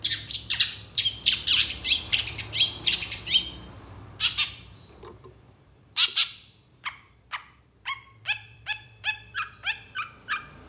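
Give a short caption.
Long-tailed shrike, moulting, singing vigorously: rapid runs of harsh chattering notes broken by short pauses.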